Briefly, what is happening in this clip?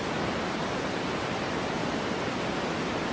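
Steady sleep white noise: an even, unchanging hiss weighted toward the low end, with no separate sounds in it.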